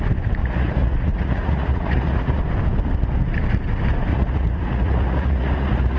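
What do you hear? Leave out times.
Wind buffeting the microphone of a camera on a mountain bike riding fast downhill, over a steady low rumble and rattle from the bike on the rough snowy trail.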